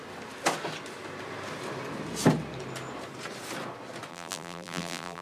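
A painting tool scraping and dabbing oil paint on a stretched canvas, with two sharper, louder strokes about half a second in and just before the middle.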